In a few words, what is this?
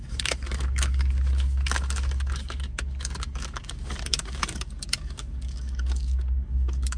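wrapper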